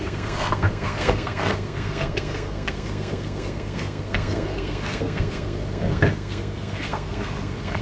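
Bread dough being kneaded by hand on a silicone baking mat: irregular soft slaps and clicks as the hands press and fold the dough, over a steady low hum.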